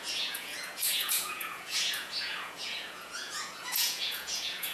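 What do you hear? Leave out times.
Scissors snipping and scraping repeatedly in short sharp clicks.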